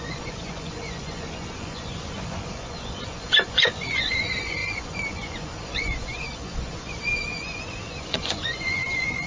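Peregrine falcon chicks giving thin, high, wavering begging cheeps while being fed, the last one held for about a second. Two loud sharp clicks come a little under three and a half seconds in, and two fainter ones about eight seconds in.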